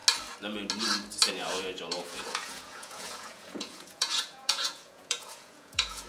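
Wooden spatula stirring oily rice and beef in a large metal pot, with irregular scrapes through the grains and knocks against the pot, over a light sizzle as the rice cooks.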